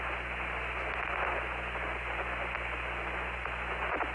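Open-channel radio static on the Apollo 15 air-to-ground voice loop: a steady narrow-band hiss over a low hum, with scattered faint clicks and one short, louder blip near the end.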